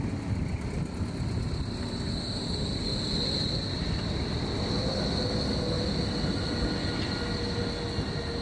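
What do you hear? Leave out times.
City street traffic around a Berlin tram stop.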